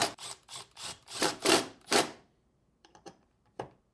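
Cordless driver with a T25 Torx bit running screws down into a steel refrigerator door hinge, in a run of short bursts. It stops about two seconds in, and a few light clicks follow before the next burst at the very end.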